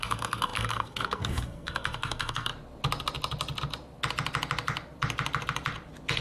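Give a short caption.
Fast typing on hand-lubed Marspro mechanical keyboards with Cherry switches, a dense run of key strokes with a few short pauses.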